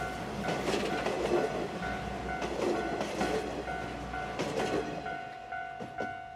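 Steam-hauled 50-series passenger coaches rolling past close by: wheels clacking over the rail joints, dying away as the last car passes near the end.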